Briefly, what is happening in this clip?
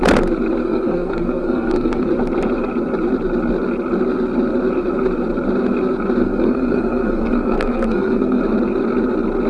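Steady city traffic and road noise heard from a moving bicycle, with a few sharp clicks and rattles scattered through it.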